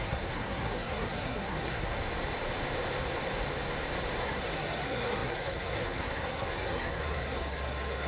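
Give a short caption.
The indoor blower of a Goodman packaged heat pump, driven by an X13 ECM fan motor, running steadily at fan speed: a constant rush of air with a few faint steady tones over it.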